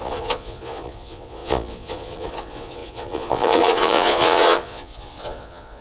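Car wiring harness being pulled and rerouted behind a bare dash frame: rustling and rubbing of wires against the dash, with a few light clicks and a louder scraping rustle a little past halfway.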